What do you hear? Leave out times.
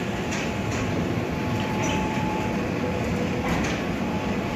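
A moving tram heard from inside: a steady rumble of wheels on rails under a steady whine.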